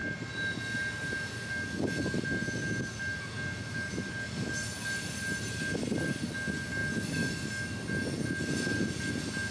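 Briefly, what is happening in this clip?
Canadian National freight train of tank cars rolling past: the wheels clatter over the rail joints in uneven surges, over a steady high-pitched tone.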